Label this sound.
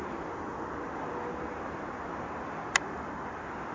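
city ambience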